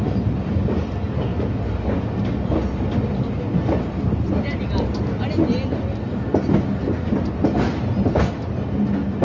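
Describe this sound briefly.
Passenger train coaches running along the track, heard from an open coach door.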